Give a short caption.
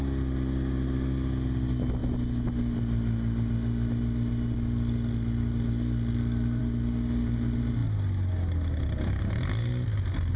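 Off-road vehicle engine running at a steady pitch while driving along.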